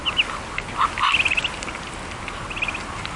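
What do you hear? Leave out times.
Two-week-old Muscovy ducklings peeping, short high-pitched calls coming on and off, with a few sharp clicks between them.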